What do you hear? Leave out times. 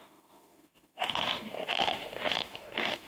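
Cornstarch chunks being bitten and chewed: dry, crumbly crunching in short crackly bursts.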